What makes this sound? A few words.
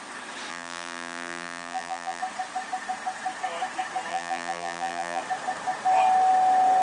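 parking sensor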